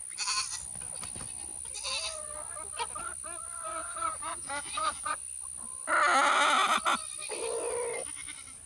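Hens clucking in a run of short, bending calls, followed about two-thirds of the way in by one loud call of about a second and then a shorter, lower call.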